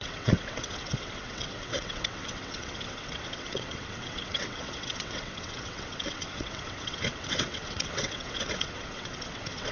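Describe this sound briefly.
Underwater reef ambience heard through an underwater camera: a steady crackle of scattered sharp clicks.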